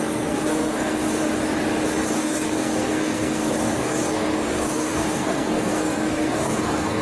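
Su-30MKM fighter's twin AL-31FP turbofan engines running steadily as the jet taxis, an even rushing jet noise with no rise or fall in power.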